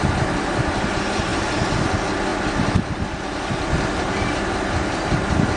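Small industrial tank steam locomotive running slowly, heard as a steady rushing hiss with irregular low thumps, mixed with wind buffeting the microphone.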